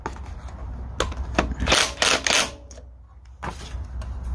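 Sharp metallic clicks from a socket driver snugging the mounting screws of a new ignition coil on a Briggs & Stratton Intek V-twin: one click a little over a second in, then three quick ones around two seconds in.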